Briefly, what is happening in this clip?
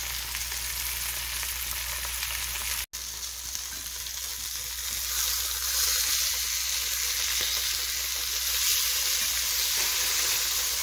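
Mackerel fillets sizzling in hot oil in a stainless steel frying pan, a steady frying hiss.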